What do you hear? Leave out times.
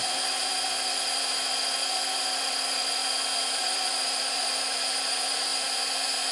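Ryobi R18HG-0 18V cordless heat gun running steadily with its nozzle fitted: a constant fan hum and rush of air, with several steady high tones.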